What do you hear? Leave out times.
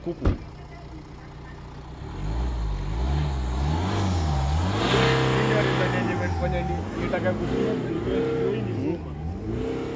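BMW car engine being revved repeatedly, its pitch rising and falling with each blip of the throttle.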